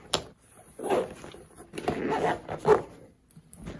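Zipper on a fabric backpack pouch being pulled shut, heard as a few short rasps about a second apart with a click near the start and fabric handling.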